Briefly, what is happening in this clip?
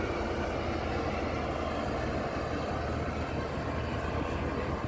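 Müller single-drum roller's diesel engine running as the machine drives past compacting gravel.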